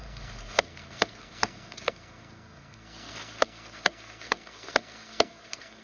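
Wood being chopped: sharp blows on wood at about two a second, a run of four, a short pause, then a run of five.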